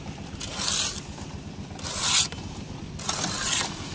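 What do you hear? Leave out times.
A steady low drone from a concrete mixer's engine running. Over it come about five short, hissing scrapes of wet concrete sliding and scraping out of a steel wheelbarrow.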